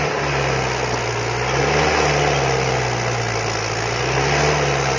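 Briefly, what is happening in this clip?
Mahindra tractor's diesel engine pulling a trolley loaded with soil over rough ground.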